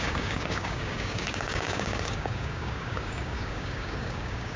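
Strong wind buffeting the microphone in a steady low rumble, with a brief fast rattle of clicks lasting under a second about one and a half seconds in.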